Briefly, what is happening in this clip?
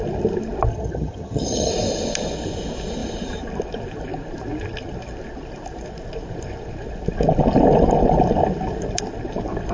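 Underwater scuba breathing through a regulator: three bursts of exhaled bubbles, with a hiss from the regulator on each inhale between them. A few sharp clicks.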